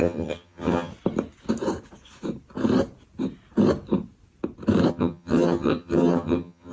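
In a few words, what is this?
wood carving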